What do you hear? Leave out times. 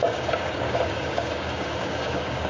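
Cooking utensils stirring greens in a pan, knocking and scraping against it at irregular moments over a steady hiss.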